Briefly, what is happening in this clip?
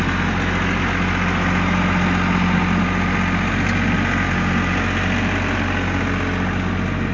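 LS compact tractor's diesel engine running steadily while it pulls a box blade across loose dirt.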